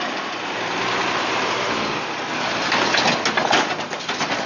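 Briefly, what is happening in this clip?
ZIL-164 dump truck tipping out a load of rock.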